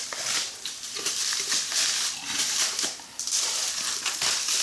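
Bubble-wrap and plastic packaging crinkling and rustling in irregular surges as it is handled and lifted out of a cardboard box.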